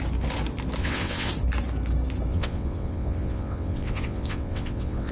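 Kitchen handling sounds while pasta is being prepared: light clicks of utensils and some rustling, busiest in the first two seconds, then only occasional clicks.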